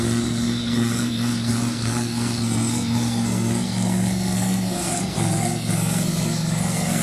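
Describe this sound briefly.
Blue pulling truck's diesel engine running at full load as it drags a weighted pulling sled, putting out thick smoke. The engine note is steady.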